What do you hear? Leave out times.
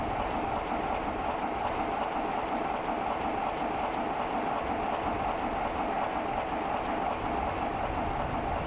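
Classic British Rail diesel locomotive engine running steadily at close range.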